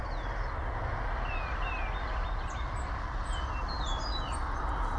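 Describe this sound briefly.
Small songbirds chirping around the nest tree, many short, quick down-slurred chirps scattered throughout, over a steady outdoor hiss.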